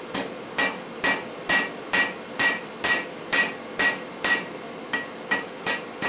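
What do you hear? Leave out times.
Hand hammer striking red-hot steel bar on an anvil, hand-forging without a power hammer.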